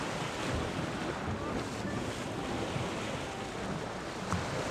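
Sea waves washing and breaking against shoreline rocks, with wind buffeting the microphone. A single short click sounds about four and a half seconds in.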